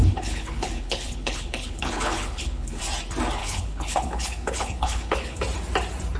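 Spatula scraping brownie batter out of one bowl into another, a run of short irregular scrapes and light taps against the bowl.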